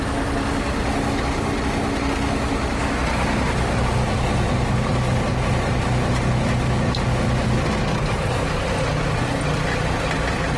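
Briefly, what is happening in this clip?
A Valtra 8150's 6.6-litre six-cylinder diesel running steadily at low revs, heard from inside the cab.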